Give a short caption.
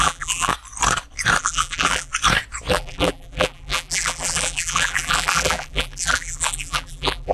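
Close-up crunching and chewing of chunks of freezer frost, bitten off and crushed between the teeth in quick, irregular crunches.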